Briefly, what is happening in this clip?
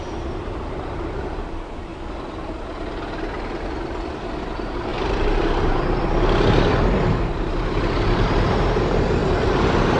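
British Rail Class 37 diesel locomotive's English Electric V12 engine running under power and growing steadily louder as it nears.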